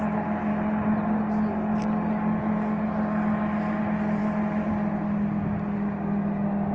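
Small hovercraft running across the water: a steady drone from its engine and propeller, with a strong low hum and fainter higher tones held over a hiss.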